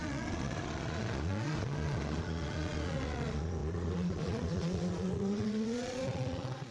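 Drag car's engine held at high revs during a burnout, its rear tyres spinning and smoking. The engine pitch climbs slowly from about a second in, then drops away near the end as the throttle comes off.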